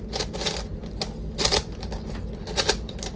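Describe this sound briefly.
Plastic pieces of a new Verypuzzle Speed Tuttminx twisty puzzle clacking as its faces are turned by hand: quick, irregular clicks, one after another. The puzzle is fresh out of the box and not yet lubed.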